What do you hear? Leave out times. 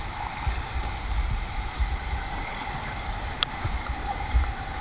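Swimming-pool water ambience.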